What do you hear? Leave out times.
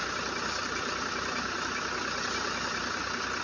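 Tractor-driven threshing machine running steadily under load as sheaves are fed in, the threshing drum's hum mixed with the engine.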